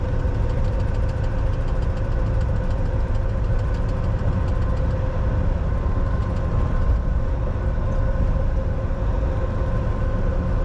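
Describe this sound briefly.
Volvo semi truck's diesel engine running steadily under way, a continuous drone with road rumble.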